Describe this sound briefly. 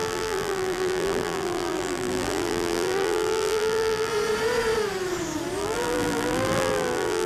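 The four brushless 2204 2300kv motors of a Blackout Mini H quadcopter on 4S run close to the onboard camera. Their hum dips and rises in pitch several times and splits into separate tones as the throttle and attitude change in flight.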